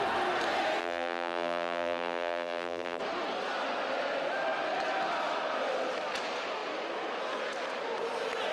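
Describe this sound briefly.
Ice hockey in play: a crowd's voices throughout, with repeated sharp clacks of sticks and puck and thuds against the boards.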